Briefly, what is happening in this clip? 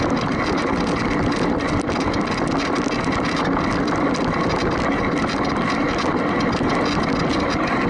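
A motor running steadily at an even speed, a constant drone with a rushing noise over it.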